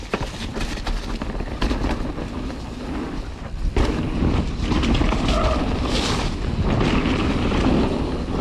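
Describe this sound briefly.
Mountain bike riding fast down a rough dirt trail: wind rushing over the microphone, with tyre noise and a steady clatter of knocks and rattles from the bike over bumps.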